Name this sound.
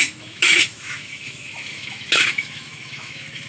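rooster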